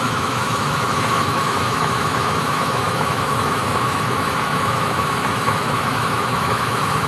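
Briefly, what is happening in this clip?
Chicken broth with whole spices boiling hard in an aluminium pot on a gas stove: a steady bubbling hiss.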